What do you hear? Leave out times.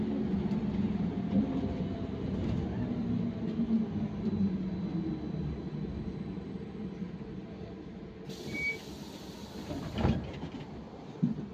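Trolza-5275.07 Optima trolleybus running, heard inside the passenger cabin: its electric drive whine sinks slowly in pitch and grows quieter as the trolleybus slows.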